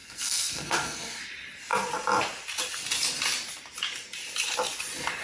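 A plastic Easter egg being handled and opened, and the paper note inside unfolded: a few sharp plastic clicks, the strongest about two seconds in, with soft paper rustling between them.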